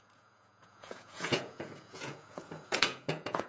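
A quick run of sharp, irregular knocks and clatters, beginning about a second in and stopping shortly before the end.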